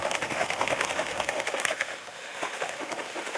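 An MRE drink pouch of water and drink powder being shaken by hand to mix: rapid rustling of the plastic pouch with liquid sloshing inside.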